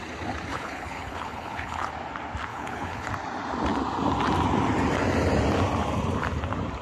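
A van driving past on the road, its engine and tyre noise swelling about halfway through and then fading. Steady footsteps crunch on a gravel path throughout.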